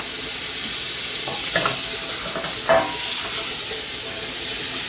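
Butter sizzling and frying in a hot pan, a steady hiss, with a couple of light knocks from a utensil against the pan.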